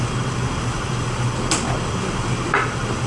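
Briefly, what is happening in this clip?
Electric potter's wheel humming steadily, with several short sharp clicks and taps scattered through.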